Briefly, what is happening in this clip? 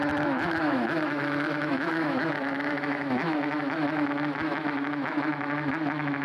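Two-stroke motorcycle engine revving hard and crackling.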